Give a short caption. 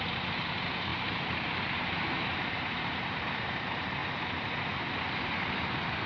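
Volvo B11R coach's 430 hp diesel engine running as the coach pulls away and drives off.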